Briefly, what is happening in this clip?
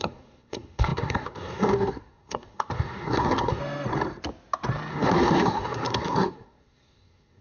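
Refrigerator door ice dispenser running.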